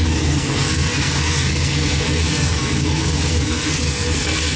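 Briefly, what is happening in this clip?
Chunks of meat frying and steaming in a stainless steel pot, a steady hiss over a low, steady hum.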